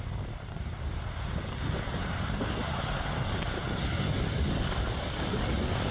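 Jet engines of a KLM twin-engine airliner moving along the runway: an even, rushing jet noise that grows louder from about a second in.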